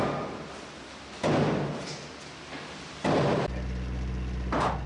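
Four single gunshots fired slowly, about one every one and a half seconds, each with a short echo. A steady low hum starts about two-thirds of the way through.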